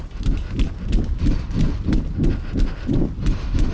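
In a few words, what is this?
dog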